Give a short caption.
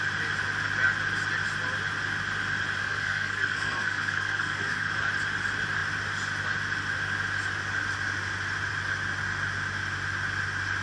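Cessna 152's four-cylinder Lycoming engine and propeller running steadily in flight, heard as a constant drone inside the cockpit.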